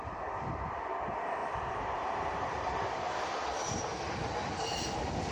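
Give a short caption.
JR Kyushu 783 series electric express train approaching and running through a station without stopping.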